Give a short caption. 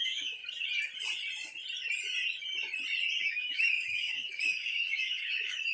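Dense, steady high peeping of a large flock of ducklings.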